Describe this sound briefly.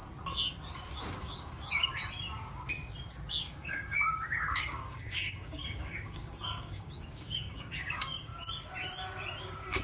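White-rumped shama chirping and singing in short, varied phrases.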